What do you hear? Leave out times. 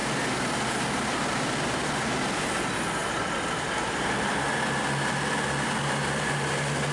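V/Line VLocity diesel multiple unit moving through the station.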